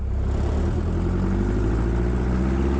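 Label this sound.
aircraft engine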